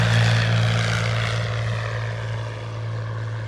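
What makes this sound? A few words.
airplane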